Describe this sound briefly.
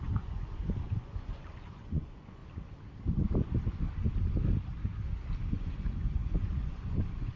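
Wind buffeting the microphone, a loud low rumble that comes and goes in uneven gusts.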